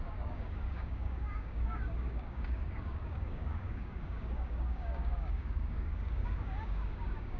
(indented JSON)
{
  "title": "the Bund, Shanghai - Tourist area",
  "date": "2013-12-02 11:27:00",
  "description": "Many tourists, The sound of the river boat, Binaural recordings, Zoom H6+ Soundman OKM II",
  "latitude": "31.24",
  "longitude": "121.49",
  "altitude": "15",
  "timezone": "Asia/Shanghai"
}